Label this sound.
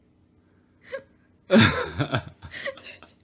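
gasp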